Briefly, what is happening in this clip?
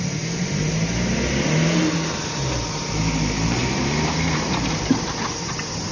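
Road traffic over a level crossing: cars and a light truck drive past, their engines rising in pitch as they pull away.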